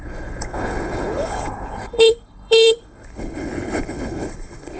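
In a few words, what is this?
vehicle horn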